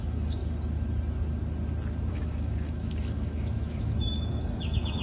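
Water from a garden hose running steadily into the soil of a potted plant to soak it: a faint, even pour. A few short, high bird chirps come in past the middle.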